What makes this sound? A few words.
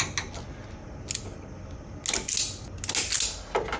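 wire strippers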